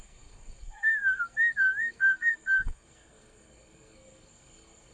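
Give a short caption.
A person whistling close by: a short run of falling notes.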